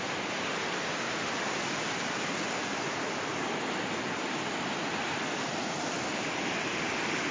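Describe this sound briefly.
Muddy, flood-swollen mountain river rapids rushing and splashing right beside the microphone: loud, steady white water with no let-up.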